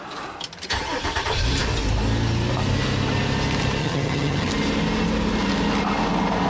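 2005 Nissan Murano's 3.5-litre V6 starting about half a second in, after a few faint clicks, then settling into a steady idle.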